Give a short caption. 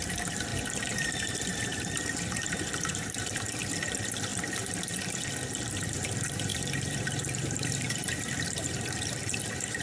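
Aquarium aerator bubbling steadily, with water trickling and crackling as the bubbles break at the surface.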